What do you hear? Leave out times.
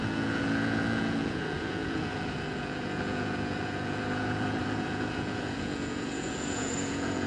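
Motorcycle engine running on the road, its pitch rising and falling as the revs change, over a steady hiss of wind and tyre noise.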